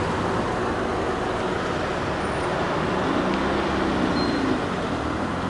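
Steady road traffic noise at a city intersection, with a vehicle's engine note rising and falling from about three seconds in.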